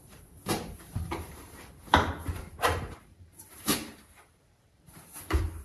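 A cardboard box rustling, scraping and bumping as cats scramble inside and against it, in a string of short irregular scuffs and knocks.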